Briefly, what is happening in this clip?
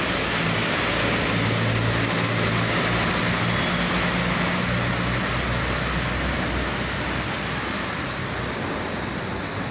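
Road traffic.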